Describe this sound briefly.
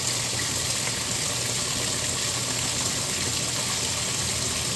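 Scattered knocks and clicks of a washing machine being set.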